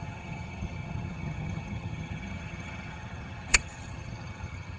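Steady low outdoor rumble with one sharp click about three and a half seconds in.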